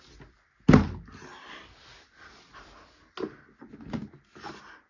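Hard plastic clunks as a Numatic Henry vacuum's motor head is handled and fitted onto its tub: one loud thud about half a second in, then several lighter knocks and scrapes.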